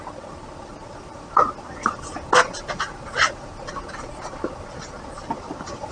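Tennis rally: a few sharp pops of a ball struck by rackets and bouncing, the loudest about two and a half seconds in, then a weaker hit. Faint scuffs and ticks of shoes moving on the court follow.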